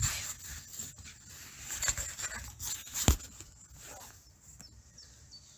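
Scratchy rustling and handling noise close to the microphone, with a sharp knock a little over three seconds in. Faint bird chirps follow near the end.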